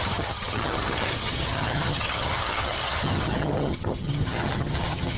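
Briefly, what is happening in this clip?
Wind buffeting the microphone of a camera carried by a moving skier, with skis hissing and scraping over the snow, rising and falling in gusts.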